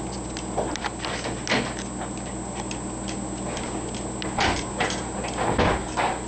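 A few separate knocks and clatters on a kitchen counter over a steady low hum, the loudest and deepest about five and a half seconds in.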